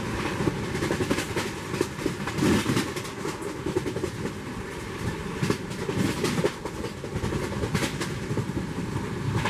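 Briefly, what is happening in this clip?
Running noise of an Indian Railways express train at speed, heard at an open coach door: a steady rush of wind and wheels with irregular clacks over the rail joints.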